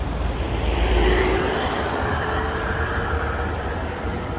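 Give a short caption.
Road traffic on a multi-lane city road.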